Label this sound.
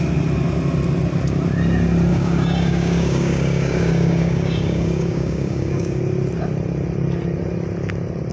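motor vehicle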